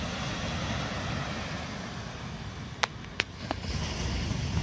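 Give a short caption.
Ocean surf breaking and washing on the beach.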